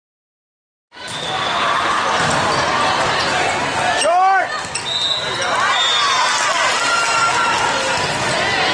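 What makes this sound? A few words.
volleyball game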